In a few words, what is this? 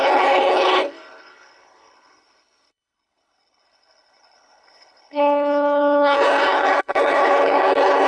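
train horn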